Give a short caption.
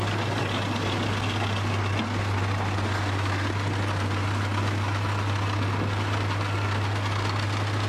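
Sawmill machinery running.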